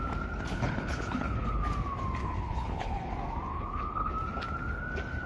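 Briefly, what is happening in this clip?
A wailing siren.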